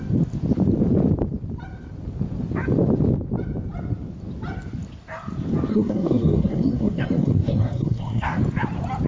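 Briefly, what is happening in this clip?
A flock of birds calling: many short calls overlapping with no let-up, over a steady high-pitched hiss.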